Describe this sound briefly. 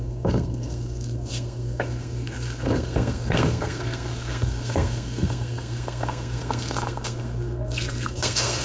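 Wooden spatula stirring a thick flour paste in a stainless steel saucepan, with irregular knocks and scrapes against the pan and squelching of the paste.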